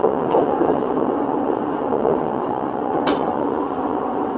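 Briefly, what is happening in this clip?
R2.2 low-floor tram running along the track.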